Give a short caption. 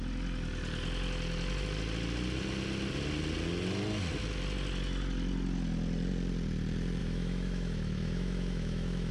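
2020 BMW S1000RR inline-four engine running in neutral through a Jeskap full titanium race exhaust with its dB killer removed, held at steady revs for a static noise measurement.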